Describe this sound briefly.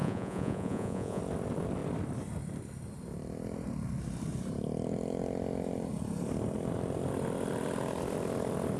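Automatic scooter engine running while riding at road speed, with wind rushing over the microphone.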